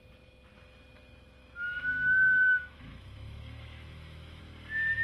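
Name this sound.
whistling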